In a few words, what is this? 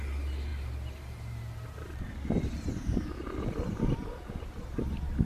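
growl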